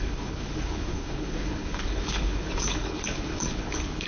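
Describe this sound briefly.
Close-miked eating: a metal fork clicking and scraping on a glass plate as food is scooped.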